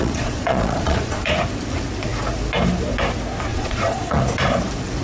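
Slotted spoon stirring chopped garlic and onion sautéing in oil in a nonstick frying pan: a faint steady sizzle with about six sharp knocks of the spoon against the pan.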